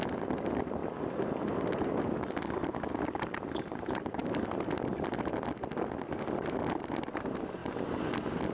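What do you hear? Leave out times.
Riding noise from a bicycle-mounted camera in city traffic: steady road rumble and wind on the microphone, with frequent sharp clicks and rattles throughout.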